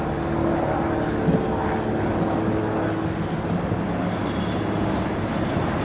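Drachenfelsbahn electric railcar on its Riggenbach rack line approaching at low speed: a steady motor and gear hum with a few held low tones.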